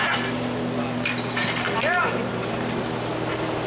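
Voices calling out during a roping run: a short sharp shout at the start and a rising-and-falling call about two seconds in, over a steady low hum.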